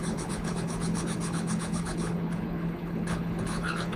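Small file rasping back and forth on a wooden violin bridge, about five short strokes a second, smoothing the bridge's cut-out so the pickup can sit in it. A steady low hum runs underneath.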